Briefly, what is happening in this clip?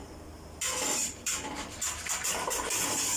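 Wire whisk stirring custard in a stainless steel pot.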